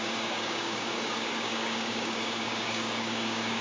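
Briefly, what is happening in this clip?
An R160 subway train approaching through the tunnel: a steady rumble and hum that slowly grows louder.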